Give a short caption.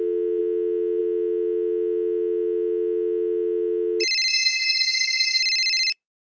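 Telephone tones: a quick run of keypad dialing beeps.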